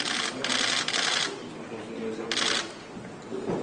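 Press camera shutters firing in rapid bursts: a long run of clicking in the first second and a half and a shorter burst about two and a half seconds in, over low voices.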